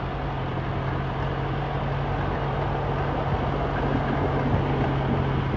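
Truck engine running with a steady low hum as the truck drives slowly along a flooded road, over an even hiss of water and rain.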